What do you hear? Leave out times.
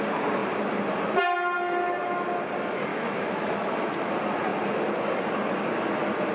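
Steady running noise of Shinkansen trainsets at the platform as an E5 Hayabusa creeps toward the waiting E6 Komachi to couple.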